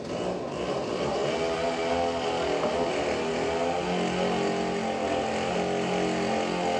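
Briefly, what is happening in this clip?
Bandsaw sawmill running while sawing a large trembesi (rain tree) log.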